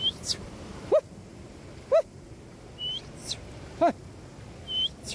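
Animal calls: brief calls that glide upward in pitch, about one every one to two seconds. Shorter, higher chirps come between them, over a steady hiss.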